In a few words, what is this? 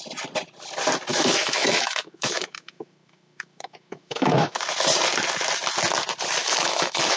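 plastic packaging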